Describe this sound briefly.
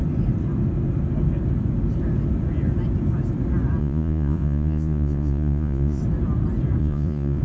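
Steady low roar of engine and airflow noise heard inside the cabin of an Airbus A330-243 climbing after take-off, from its Rolls-Royce Trent 700 engines at climb power. It holds level with no change in pitch.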